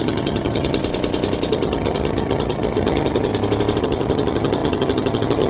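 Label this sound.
outboard motor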